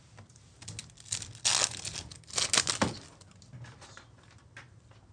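Foil wrapper of a Topps Chrome baseball card pack being torn open and crinkled by hand, with a few quick rustles between about one and three seconds in.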